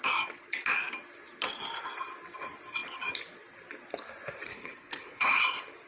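Cutlery clinking and scraping against a ceramic plate while eating, in a series of short, irregular clatters, loudest about five seconds in.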